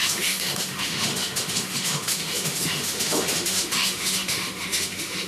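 Small dogs whimpering and whining excitedly, with short irregular yips.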